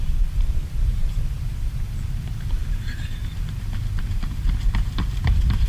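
Running footsteps of athletes sprinting on asphalt: quick shoe strikes that come more often toward the end. Under them is a steady low rumble of wind on the microphone.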